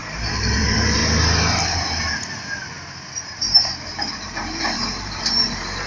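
Side-loader garbage truck's diesel engine running as it pulls up beside the wheelie bins, loudest about a second or two in. A sharp clunk about three seconds in, then brief air-brake hisses and a few lighter knocks.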